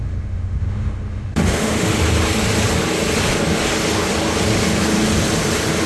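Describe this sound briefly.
Motorboat engine running at speed, with rushing water and wind buffeting the microphone.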